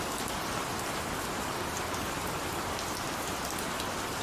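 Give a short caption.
Steady, gentle rain falling: an even hiss with scattered light drop ticks.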